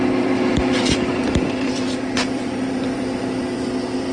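Craftsman 110-volt wire-feed welder humming at idle, a steady electrical hum from its transformer and cooling fan. Three sharp clicks come close together about a second in.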